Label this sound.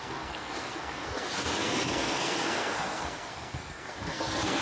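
lake waves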